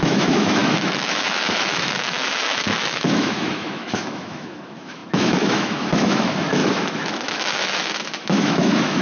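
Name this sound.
fireworks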